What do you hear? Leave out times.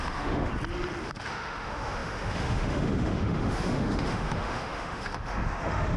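Ice skate blades carving and scraping across the ice as the wearer of the camera skates, a continuous rough noise with a few sharp knocks.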